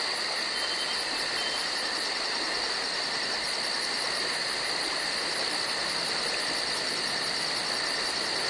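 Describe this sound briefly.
Crickets trilling steadily at night, a constant high-pitched drone with a faster, very high pulsing trill above it. Under it runs the hiss of a trail camera's small microphone.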